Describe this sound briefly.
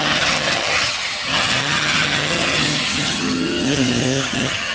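Enduro dirt bike engine revving hard as the bike rides off across rough grass.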